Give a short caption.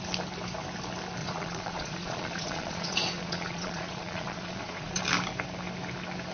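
Slices of alu vadi (gram-flour-coated colocasia leaf roll) deep-frying in hot oil in a kadhai: a steady sizzling hiss, with a few sharp clicks now and then as the pieces are turned with a slotted steel spoon.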